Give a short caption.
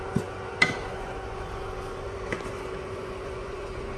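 Wooden spatula stirring thick okra soup in a metal pot, with soft wet squelching and a scattering of short knocks and scrapes against the pot's side, over a steady electrical hum.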